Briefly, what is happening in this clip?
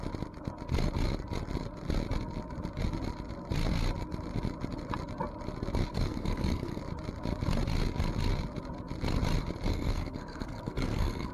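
Wind buffeting a camera microphone on a moving bicycle, with the ride's rumble underneath. It comes in frequent, irregular gusts.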